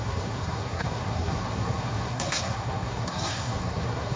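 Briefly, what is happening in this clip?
Metal ladle scraping and clinking against a stainless steel wok while stir-frying cabbage, a few distinct scrapes over a steady low hum.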